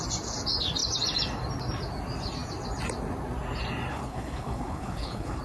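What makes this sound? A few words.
bird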